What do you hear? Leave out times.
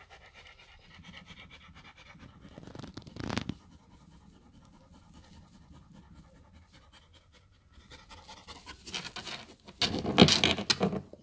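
A dog in labour shifting and scratching at puppy pads and towels in a plastic whelping box, with rustling bursts.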